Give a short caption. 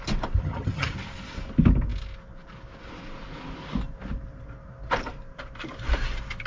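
Irregular knocks, bumps and rustling from someone working in a van's cargo area as a dog is brought aboard.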